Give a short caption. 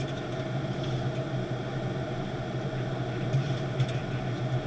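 Boeing 737-800 flight-deck noise in flight: a steady drone of air rushing past the cockpit and engine hum, with a low hum and a steadier mid tone, and a few faint clicks.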